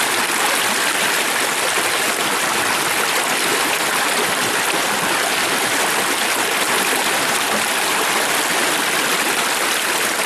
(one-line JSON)
{"title": "Môlay, France - River sounds", "date": "2020-12-25 16:00:00", "description": "Sounds of the water movement, Serein river, Môlay, France.\nRecorded with a Zoom H4n", "latitude": "47.73", "longitude": "3.94", "altitude": "159", "timezone": "Europe/Paris"}